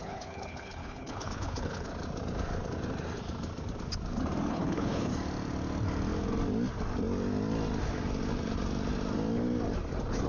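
KTM 250 EXC two-stroke dirt bike engine, running steadily at first, then revved hard as it is ridden. From about three and a half seconds in its pitch climbs and drops again and again with each burst of throttle.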